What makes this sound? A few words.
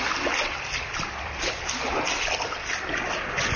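water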